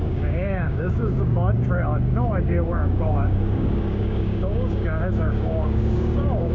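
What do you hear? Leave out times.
Honda Talon X side-by-side's parallel-twin engine running at low, varying speed while the machine crawls along a rough dirt trail, its note rising and falling gently.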